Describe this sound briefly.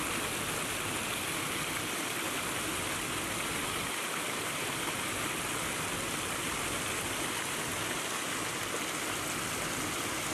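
Shallow stream rushing over a small rocky cascade: a steady hiss of flowing water.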